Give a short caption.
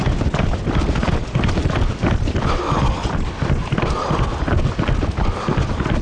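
Running footfalls on asphalt with a jostling, body-worn action camera: a fast, continuous patter of knocks over a heavy rumble of wind and handling on the microphone.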